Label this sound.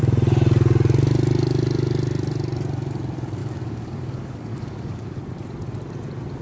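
vehicle engine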